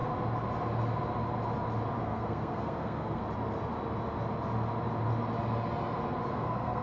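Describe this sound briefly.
Leitner 3S gondola station machinery running as the cabin is carried slowly through the station on its tyre conveyor: a steady mechanical whir and hum with several held tones, and a low drone that comes and goes.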